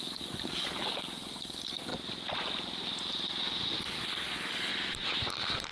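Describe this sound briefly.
Water splashing and sloshing around a sea kayak as it is paddled, with scattered drips and small knocks.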